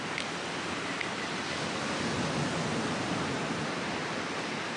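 Steady hiss of wind and surf, with two short clicks about half a second and a second in as a bamboo stick scrapes coconut meat inside the shell.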